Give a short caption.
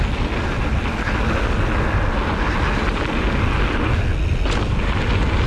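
Wind rushing over the microphone and a mountain bike's tyres rolling fast on a dirt trail: a steady low rumble and hiss, with scattered sharp knocks and rattles from the bike over bumps.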